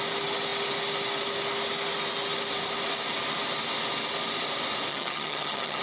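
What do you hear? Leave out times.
Delta wood lathe running steadily during pen turning.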